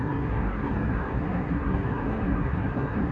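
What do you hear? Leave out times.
Steady cabin noise of an Airbus A319 airliner, its engines and airflow heard from inside the cabin, with a few faint clicks.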